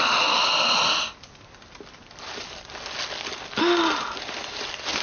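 A woman's long, breathy sigh, choked up with emotion, then faint rustling of tissue paper and a short whimper about three and a half seconds in.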